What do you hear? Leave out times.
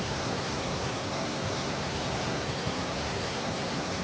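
Clear mountain stream rushing through rapids between boulders, the water just below a waterfall: a loud, steady rush of water with no change.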